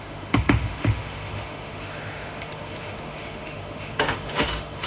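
A few light clicks and knocks of a spoon against a glass jar of chili oil: three about half a second to a second in, then a quick cluster around four seconds in.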